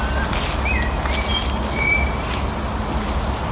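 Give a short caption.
Songbirds singing faintly.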